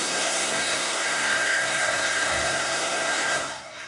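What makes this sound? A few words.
hot-air blower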